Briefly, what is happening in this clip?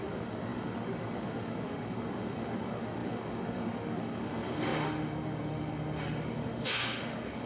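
Steady mechanical hum from running machinery.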